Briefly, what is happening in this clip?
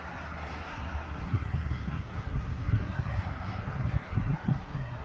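A steady low mechanical hum with a few held low tones under a broad outdoor background hiss.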